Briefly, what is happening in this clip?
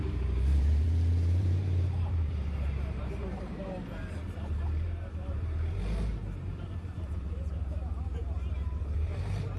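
Tank's diesel engine running loud as it drives past, its low note rising and falling as it speeds up and slows down.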